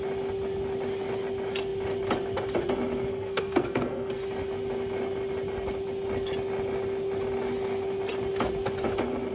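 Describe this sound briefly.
Hydraulic forging press heading red-hot steel rods: a steady machine hum.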